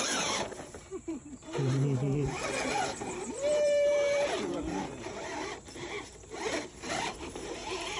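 People's voices calling out and exclaiming, with one long held call about three and a half seconds in. A short noisy burst comes right at the start.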